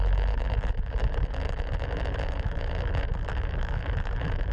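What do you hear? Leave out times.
Minibike's small engine running steadily while riding, its pitch wavering a little as the throttle varies, with heavy wind rumble on the bike-mounted camera's microphone.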